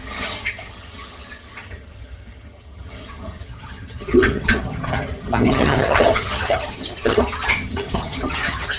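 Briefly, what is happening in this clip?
Muddy water sloshing and splashing in a small cave sump pool as a caver wades and dives through it. The sound starts faint.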